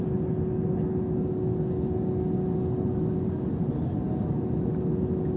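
Airbus A320 jet engines heard inside the cabin as the airliner moves along the runway: a steady engine hum with one constant tone over a low rumble, holding the same pitch throughout.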